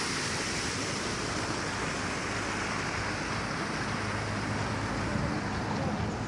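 Shallow stream running in a stone-lined channel, a steady rushing hiss that thins after a few seconds, with wind rumbling on the phone microphone, stronger near the end.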